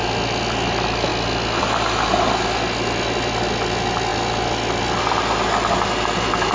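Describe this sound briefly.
Refrigerator compressor, its hermetic shell cut open, running with a steady hum while its motor churns the oil bath.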